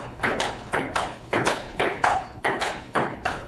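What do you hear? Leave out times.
Table tennis rally: a plastic ball clicking off the paddles and the table in a quick, steady rhythm.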